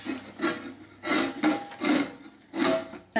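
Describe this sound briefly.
Hand-held can opener cutting round the bottom rim of a metal coffee can.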